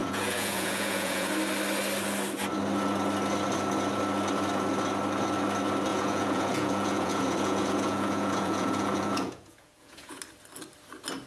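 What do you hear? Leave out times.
Drill press driving a hole saw through a wooden board: the motor's steady hum under the rasp of the saw teeth cutting wood.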